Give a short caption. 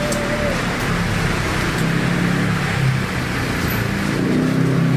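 A motor vehicle engine running close by.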